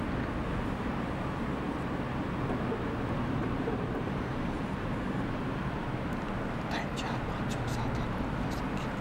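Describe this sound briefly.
Marker writing on a whiteboard.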